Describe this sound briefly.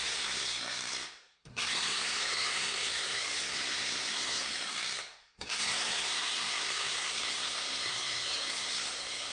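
DeWalt DCF887 brushless impact driver hammering long GRK structural screws into stacked lumber, as a loud, dense rattle.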